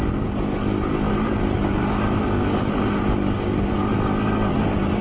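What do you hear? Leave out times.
Sport quad's engine running under way, its pitch rising and falling with the throttle, heard close up from the handlebars with rushing noise over it.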